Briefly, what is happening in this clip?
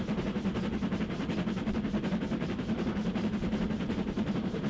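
GWR small prairie tank 5521 (L.150), a 2-6-2T, working hard as a banking engine close behind a goods train: a rapid, steady stream of exhaust beats over the running noise of the moving train.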